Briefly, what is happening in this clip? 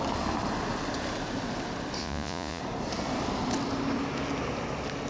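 Steady road traffic noise from cars, with a low engine hum and a few faint clicks.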